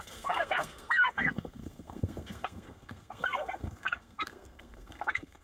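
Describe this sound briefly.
White domestic turkeys calling.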